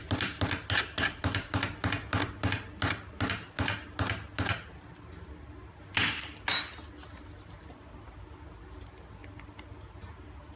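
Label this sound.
watch strap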